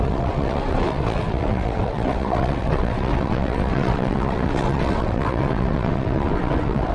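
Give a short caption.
Passenger coach running at about 105 km/h: a steady rumble and clatter of wheels on the rails, with wind rushing past.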